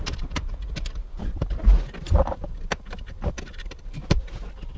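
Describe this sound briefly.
Scattered small clicks and taps of radio removal keys being worked into the release clips of a factory head unit and its plastic dash surround.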